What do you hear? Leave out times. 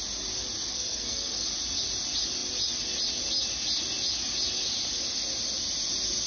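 Insects chirping.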